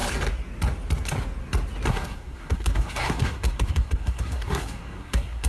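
A red squirrel bounding and scrabbling about on a fabric sofa, with a stick being waved at it: irregular soft thumps and sharp clicks as it lands, scrabbles and knocks against the stick.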